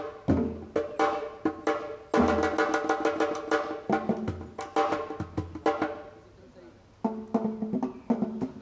lisbon, R. de Julio de Andrade
Lisbon, Portugal, 30 June 2010, ~17:00